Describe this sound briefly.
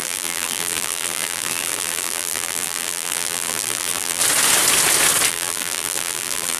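Heavy rain pouring down in a steady, even hiss of drops.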